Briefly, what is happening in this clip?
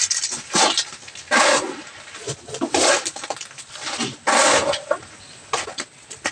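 Shovels scraping into a gravel pile.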